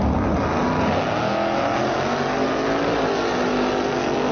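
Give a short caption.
Car engine revving.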